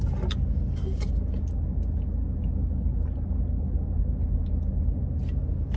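Steady low hum inside a car cabin, with scattered small clicks and handling sounds as a plastic drink bottle is lifted and drunk from.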